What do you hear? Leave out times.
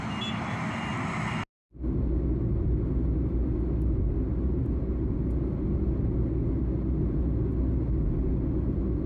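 Car driving at road speed: a steady low rumble of tyres and engine, heard from inside the vehicle.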